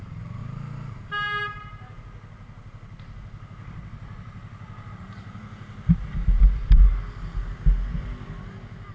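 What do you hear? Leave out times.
Motorcycle engine running at low speed under the rider.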